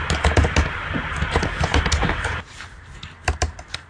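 Computer keyboard being typed on: quick, irregular key clicks over a steady hiss that drops out about two and a half seconds in, after which only a few clicks are left.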